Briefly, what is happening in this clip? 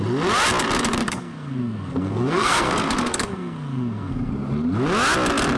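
Audi R8 V10 Plus's 5.2-litre V10 through an aftermarket Quicksilver exhaust, just started and settling to idle.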